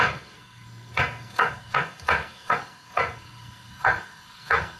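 Kitchen knife slicing carrots on a wooden chopping board: about ten sharp knocks of the blade hitting the board, at an uneven pace.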